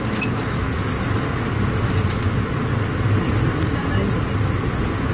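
Passenger train running, heard from inside the coach: a steady low rumble, with a few faint clicks.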